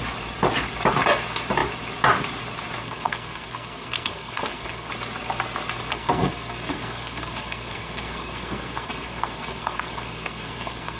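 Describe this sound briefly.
Chef's knife scraping and tapping on a wooden cutting board as minced onion is gathered up: irregular knocks and scrapes.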